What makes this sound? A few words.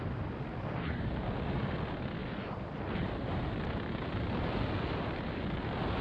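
wind noise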